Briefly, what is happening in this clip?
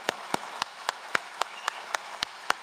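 Audience applauding.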